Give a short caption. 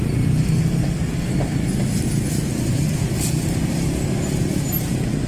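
Steady rumble of street traffic, motorbikes among it, in several short edited segments.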